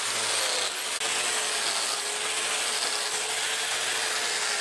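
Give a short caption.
Angle grinder with a sanding pad sanding a wooden axe handle, its motor whine wavering slightly as it is pressed against the wood.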